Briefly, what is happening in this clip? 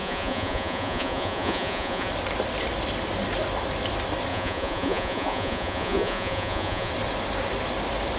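Water spraying from the drilled holes of a pipe onto filter matting in the plastic tub of a DIY bakki shower, fed by a submersible pond pump: a steady hiss of falling and trickling water.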